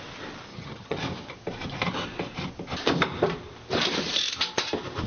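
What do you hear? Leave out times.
Scattered light knocks, clicks and rubbing of a tape measure and pencil being worked against wooden studs and cement board.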